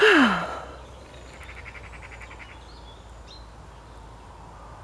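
A woman's sigh close to the microphone, a breathy voiced exhale falling in pitch that is the loudest sound. About a second and a half later a bird gives a fast chattering rattle for about a second, then a brief high chirp.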